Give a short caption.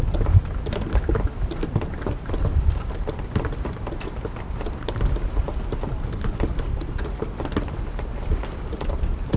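Wind buffeting an outdoor microphone: a crackly, rain-like hiss with irregular low rumbling gusts and scattered clicks and taps.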